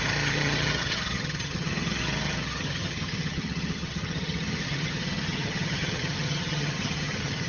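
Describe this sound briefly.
Honda Monkey minibike's single-cylinder four-stroke engine running freshly after a valve adjustment.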